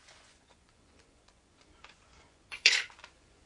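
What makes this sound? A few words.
cordless drill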